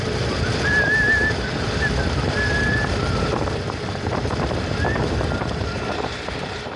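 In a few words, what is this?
motorcycle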